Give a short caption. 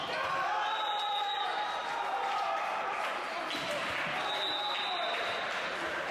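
Volleyball rally in a large, echoing gym: the ball being struck, with players' voices calling out and a few short, high-pitched tones.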